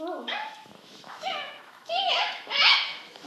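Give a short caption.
A child's voice talking in short bursts, after a brief pause.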